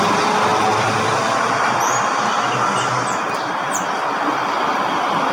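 Steady outdoor background hum of distant traffic, with a few faint, very short high chirps around the middle.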